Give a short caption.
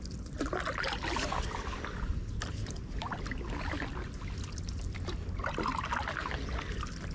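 Stand-up paddleboard paddle dipping and pulling through still canal water.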